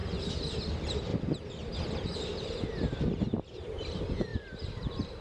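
Low rumble with irregular knocks from a coal train's wagons moving away down the line, with wind on the microphone and birds chirping.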